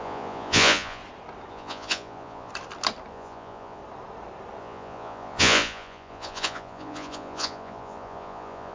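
Two shots from an unsilenced .22 air rifle, about five seconds apart, each a sharp, really loud crack. A few lighter clicks come between them as the rifle's action is worked.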